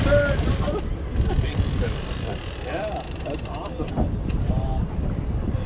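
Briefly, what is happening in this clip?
Wind rumbling on the microphone, with repeated short bursts of high whirring from a fishing reel being cranked as an angler pumps the rod against a hooked fish.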